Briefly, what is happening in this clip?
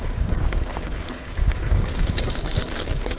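Mountain bike riding over a rocky, gravelly singletrack: constant wind rumble on the microphone with the tyres crunching over stones and the bike rattling and knocking over the rocks.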